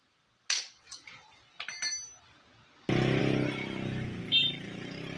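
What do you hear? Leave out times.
A sharp metallic clack and a few light clinks.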